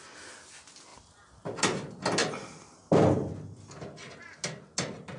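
Sheet-metal clothes dryer cabinet banging as a dent in its top edge is bent back out with pliers: a series of sharp metal bangs with a short ring, the loudest a little past two and a half seconds in.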